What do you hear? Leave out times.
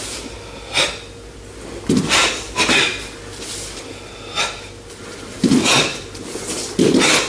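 Two karateka performing the Heian Godan kata: the swish and snap of their cotton gi with each block and punch, and bare feet slapping and sliding on the wooden floor. These come as short, sharp bursts in irregular clusters.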